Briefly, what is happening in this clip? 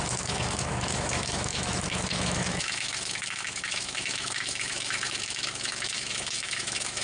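A thin stream of water from a hose pouring and splashing steadily, with a low buzzing hum from the speaker that drives the hose at a low test tone.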